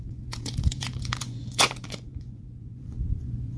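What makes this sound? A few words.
card pack wrapper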